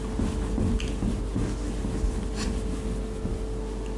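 A whiteboard being wiped with a cloth: a few short rubbing strokes over a steady hum.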